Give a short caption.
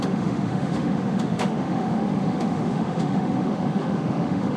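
Cabin noise of a Shinkansen E2 series train running at speed: a steady rumble with a thin whine that slowly rises in pitch as the train gathers speed.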